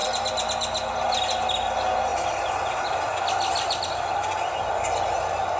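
Birds singing in the dawn chorus, with many quick high chirps and rapid trills overlapping, over a steady background hiss.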